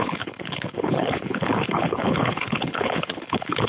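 Hailstones striking the nest and the camera's microphone: a dense, irregular patter of small ticks that eases briefly twice.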